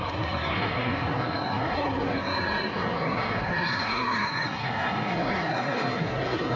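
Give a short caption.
Twin turbofan engines of a Cessna Citation Sovereign business jet at takeoff power: a steady, high jet whine over a rushing roar through the takeoff roll.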